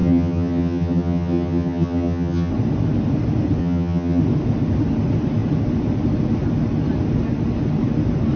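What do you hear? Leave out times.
Steady cabin noise of a Boeing 777-300ER climbing out: a low, even rumble of its GE90-115B turbofan engines and the airflow past the fuselage, heard from a window seat near the front of the cabin.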